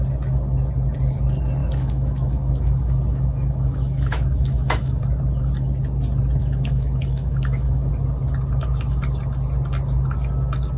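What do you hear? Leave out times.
A cat eating wet cat food from a plate: faint, irregular chewing clicks over a steady low hum.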